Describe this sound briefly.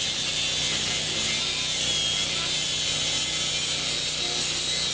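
DeWalt 7-amp angle grinder cutting through the steel shell of a sealed AC compressor: a continuous grinding hiss with a high motor whine that wobbles up and down in pitch as the wheel works the cut.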